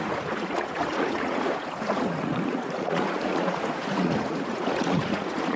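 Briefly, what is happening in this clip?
Legs wading through shallow creek water, a steady splashing and sloshing.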